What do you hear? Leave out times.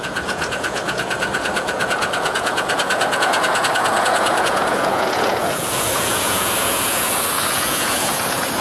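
Miniature ride-on railway locomotive running on 7¼-inch gauge track, with a small engine running steadily.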